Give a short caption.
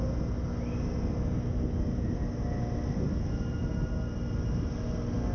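Motorcycle riding at a steady speed: engine running under wind noise on the bike-mounted microphone, a constant low rumble.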